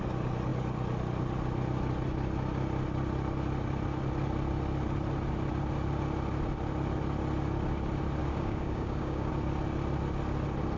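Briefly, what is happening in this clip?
Trailmaster Hurricane 200X mini bike's single-cylinder engine running steadily while riding.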